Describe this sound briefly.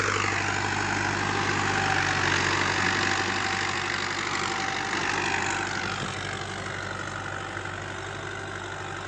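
Fiat 640 tractor's four-cylinder diesel engine running steadily under load as it pulls a disc harrow through dry soil.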